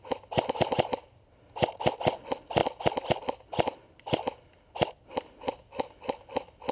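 Airsoft guns firing: sharp cracks as single shots and short rapid strings of several shots a second, going on through the exchange.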